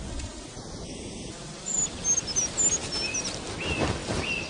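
Small birds chirping in forest ambience: a quick run of high, thin chirps about two seconds in, followed by a few lower chirps.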